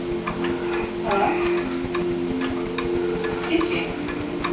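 Small wooden novelty cuckoo clock ticking faintly and steadily, about two and a half ticks a second.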